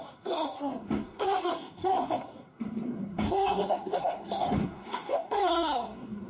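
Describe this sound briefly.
Baby laughing in repeated bursts of belly laughs, each laugh falling in pitch, with a few sharp knocks between the bursts.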